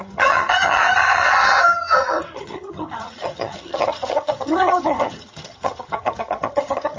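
A rooster crows once, a loud crow lasting nearly two seconds, followed by chickens clucking and a run of quick, short clucks near the end.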